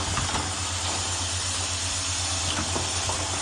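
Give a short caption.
Automatic lipstick-cap assembly machine running: a steady low hum from its vibratory bowl feeders under a constant hiss, with scattered clicks and clatter of caps and pneumatic actuators.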